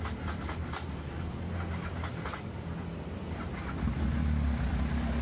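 Benelli Cafe Racer 1130's three-cylinder engine idling, with a few light clicks early on. About three and a half seconds in it grows louder and fuller as the revs rise slightly.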